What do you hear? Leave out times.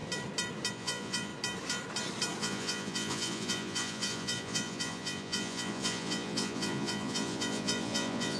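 Freight train of tank cars, boxcars and hopper cars rolling through a grade crossing, its wheels rumbling and clacking over the rails. Over it, the crossing signal's RACO mechanical bell rings with steady, rapid strikes.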